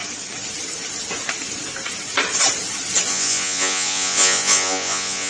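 Chopped onion sizzling in hot oil and ghee in a kadai, with a steady hiss. From about two and a half seconds in, a spatula stirring it knocks and scrapes against the pan a few times.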